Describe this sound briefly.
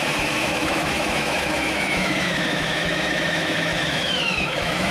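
Ninja Professional food processor running on its grating disc, shredding a block of cheese pushed down the feed chute.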